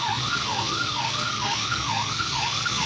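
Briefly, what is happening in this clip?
Emergency-vehicle siren on a fast yelp.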